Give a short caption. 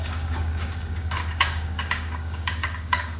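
Light metallic clicks and taps, scattered irregularly, as a sheet-metal laptop hard-drive caddy and a small Phillips screwdriver are handled, over a steady low hum.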